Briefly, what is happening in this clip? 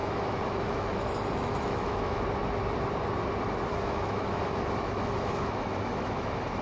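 Steady hum of a 200 series Shinkansen train standing at a station platform.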